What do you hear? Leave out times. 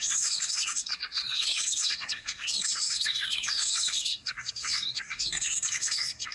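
Bird-lure recording of small songbirds calling, dense and unbroken: many quick downward-sliding chirps overlap with runs of rapid high trills.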